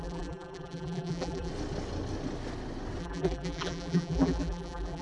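Boat engine idling steadily, under the wash of wind and water. A few light knocks come about three and a half seconds in.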